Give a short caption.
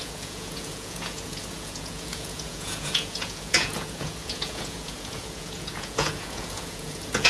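Stuffed qatayef pancakes frying in hot oil in a pan.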